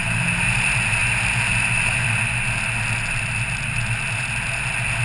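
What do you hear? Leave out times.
A car's engine running, with tyre and road noise, while driving along a winding mountain road, heard from inside the cabin.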